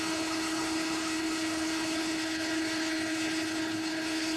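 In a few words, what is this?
RC airboat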